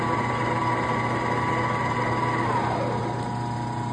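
Bulgarian engine lathe running with a steady gear whine, then the spindle winds down about three seconds in, the whine falling in pitch as the chuck coasts to a stop.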